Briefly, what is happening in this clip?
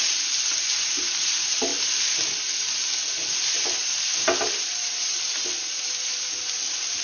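Chopped onions sizzling in butter and oil in a non-stick frying pan, being lightly sautéed to soften.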